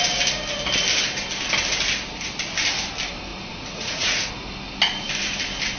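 Dry rice grains poured from a bag into a plastic bowl in several short rattling bursts, with one sharp click about four and a half seconds in.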